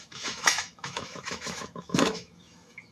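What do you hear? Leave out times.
Kitchen things being handled: a series of short, irregular clatters and scrapes.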